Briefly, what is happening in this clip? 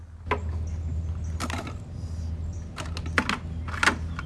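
About half a dozen light clicks and taps, unevenly spaced, over a low steady hum.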